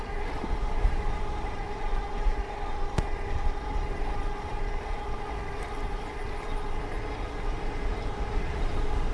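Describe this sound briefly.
Ariel Rider Rideal e-bike running at a steady 25 mph under full pedal assist (PAS 5), giving a constant whine from the drivetrain and tyres. Wind rumbles on the microphone underneath.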